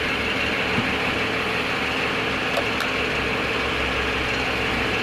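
BMW N54 twin-turbo inline-six idling steadily, heard from inside the cabin with the ventilation fan running. A few light clicks, about a second in and twice near the middle, as the steering-wheel buttons are pressed.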